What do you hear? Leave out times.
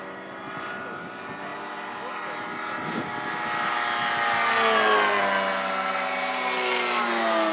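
Engines of several large radio-controlled model biplanes flying by in formation, each pass falling in pitch as the planes go past.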